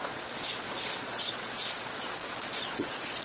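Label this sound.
hedgehog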